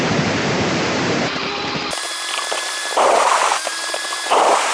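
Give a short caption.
Electric wet tile saw running with its water feed on, its blade cutting thin slabs of clay brick into small pieces. The cutting load comes in surges.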